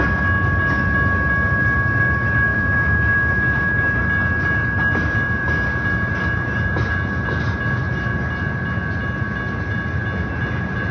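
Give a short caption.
Freight cars rolling past on the rails, their wheels rumbling and knocking over the track.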